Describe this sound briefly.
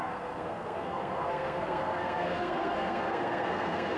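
BNSF maintenance-of-way truck running along the line, a steady drone with a few held tones that grows louder as it approaches.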